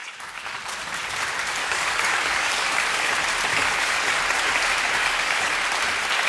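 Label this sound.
applause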